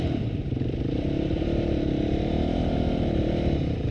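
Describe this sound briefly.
Dirt bike engine heard close from the bike, revving up and down as it rides over rough, muddy ground.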